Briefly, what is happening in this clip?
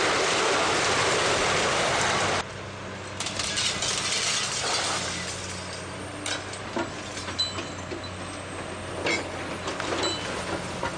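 Heavy Caterpillar 345C hydraulic excavator's diesel engine running steadily at work on demolition, with repeated knocks and clatters of brick and concrete rubble being broken and dropped.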